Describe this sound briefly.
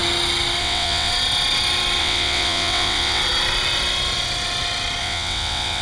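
Electric EXI 450 Pro RC helicopter in forward flight, its rotor blades whirring with a steady motor and gear whine.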